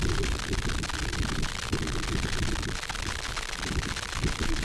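Wind buffeting an outdoor camera microphone: an uneven low rumble that swells and drops over a steady hiss.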